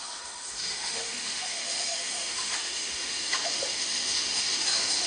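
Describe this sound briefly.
Water running and splashing, with scattered light clinks.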